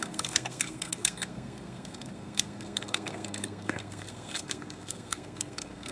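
Scattered light clicks and taps of hard plastic parts of an HG Zowart Heavy Gunpla kit being handled and adjusted in the hands, over a faint steady hum.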